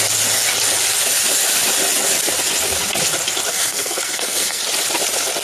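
Chopped tomato, onion and ginger-garlic paste sizzling as they are sautéed in coconut oil in a clay pot, a steady frying hiss. Two or three short sharp clicks sound in the second half.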